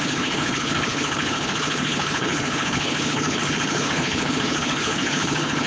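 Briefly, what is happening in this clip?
Small stationary engine running steadily at a constant speed, driving a chopper machine.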